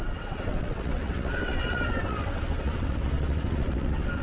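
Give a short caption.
Busy high-street traffic.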